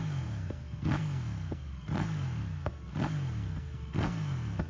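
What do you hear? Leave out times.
Ducati 1199 Panigale's Superquadro V-twin breathing through a Termignoni full exhaust.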